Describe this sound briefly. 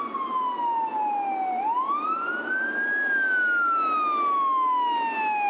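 Fire engine siren on a wail.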